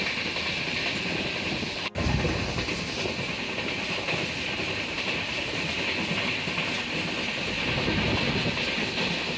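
Moving express passenger train running on the rails: a steady rumble with wheel and rail noise. There is a sudden brief break in the sound about one and a half seconds in.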